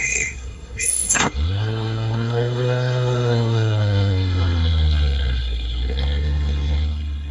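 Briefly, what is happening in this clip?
Heavy loaded cargo truck's diesel engine running low.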